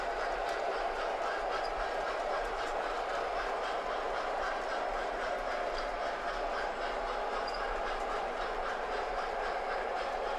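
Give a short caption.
MTH O-scale model trains running on the layout track: a steady rolling rumble with a fine, even clicking of wheels over the rails.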